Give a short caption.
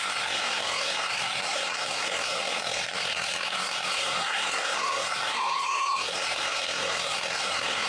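Antique farm tractor engine running steadily at a tractor pull.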